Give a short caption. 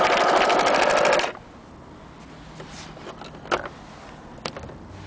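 Clicks, taps and knocks from a Singer electric sewing machine and its foot pedal being handled.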